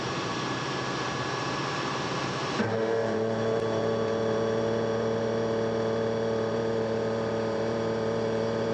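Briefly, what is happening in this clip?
CNC face mill cutting metal blocks. It starts as a hissy cutting noise.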